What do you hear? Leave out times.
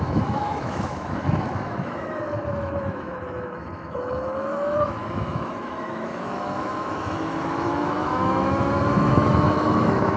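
Sur-Ron X electric dirt bike's motor and drive whining, the whine gliding up and down in pitch as the bike speeds up and slows.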